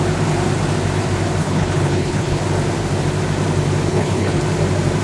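Cruise boat's engine running steadily under way: an even low drone with a constant rushing noise over it.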